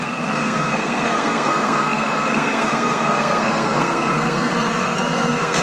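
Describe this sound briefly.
Aerus Lux Legacy canister vacuum cleaner running steadily, a constant motor whine with a high tone over a rushing hiss, as its power nozzle is pushed over carpet.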